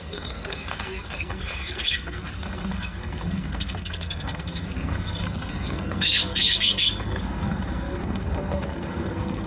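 Budgerigars chirping, with a short burst of louder squawks about six seconds in, over a steady low hum.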